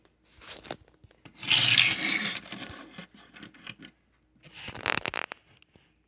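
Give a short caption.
Small die-cast toy vans handled and moved about on a tabletop: scattered light clicks and taps.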